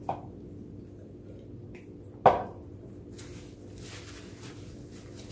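A single sharp knock on the table about halfway through, then a paper napkin rustling and crinkling as it is handled and pressed to the mouth.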